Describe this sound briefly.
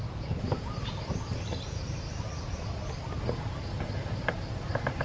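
Outdoor ambience: many short high chirps and ticks over a steady low hum.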